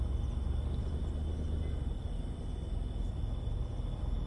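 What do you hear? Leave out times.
Car engine running steadily, a low rumble, with a steady thin high-pitched tone above it.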